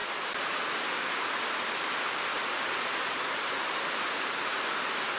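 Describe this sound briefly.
Steady rushing hiss of water in a salmon-farm tank.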